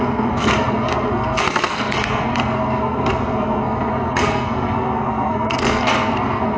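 Steady drone of a T-72 tank's V-12 diesel engine, with sharp gunshots cracking irregularly over it, some single and some in quick clusters, a dozen or so in all.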